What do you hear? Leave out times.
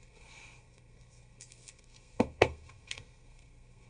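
Trading cards being handled and a card slid into a rigid plastic top loader: faint rustling and small plastic clicks.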